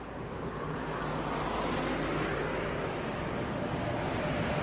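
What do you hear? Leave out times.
Road traffic on a town street: cars passing one after another, each a swell of tyre and engine noise that rises and fades.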